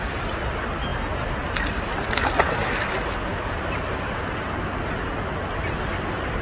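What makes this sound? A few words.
fish splash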